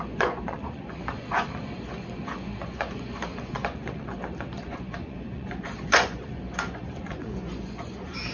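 Pieces of a plastic dog puzzle toy clicking and clacking at irregular intervals as a dog noses at them, with one louder clack about two-thirds of the way through.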